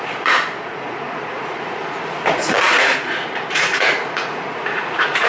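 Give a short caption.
Small hard objects, metal tools among them, clinking and clattering as they are handled and rummaged through. The clinks come in several short bunches.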